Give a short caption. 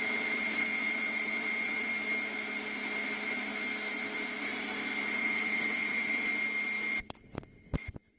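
Electric stand mixer running steadily as it beats butter and sugar, a high even whine over the motor hum.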